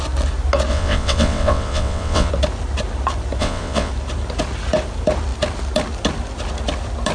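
Wooden pestle pounding whole spices in a wooden mortar, with dull knocks about twice a second as the spices are crushed into a paste.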